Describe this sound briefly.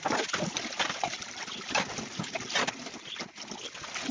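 Dishes being washed by hand in a kitchen sink: a sponge scrubbing metal baking pans, with many scattered knocks and clinks of pans against the sink and dishes, and tap water running over them at times.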